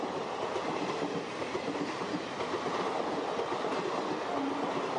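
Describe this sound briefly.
Express passenger coaches rolling past at speed with a steady clatter of wheels on rail joints.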